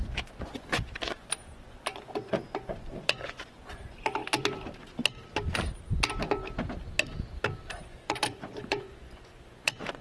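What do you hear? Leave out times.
Half-inch drive breaker bar and steel socket working a trailer wheel's lug nuts, with many sharp metal clicks and clanks as the nuts are broken loose one by one.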